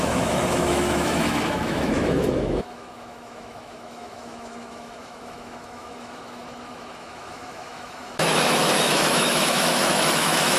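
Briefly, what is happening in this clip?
Heavy farm machinery at work.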